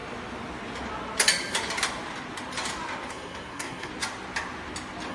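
Sharp metallic clicks and clinks of an Allen key working a bolt on a stainless-steel elevator frame, over a steady background noise. The clicks come in irregular clusters from about a second in, the loudest at the first.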